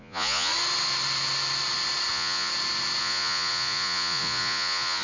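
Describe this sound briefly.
Power drill with a 1/8-inch bit pre-drilling a pilot hole in a door jamb.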